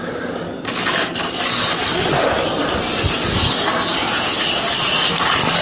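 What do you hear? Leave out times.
HO-scale brass 4-8-4 model steam locomotive running along the track, its motor and gear train giving a steady grinding, ratcheting whir.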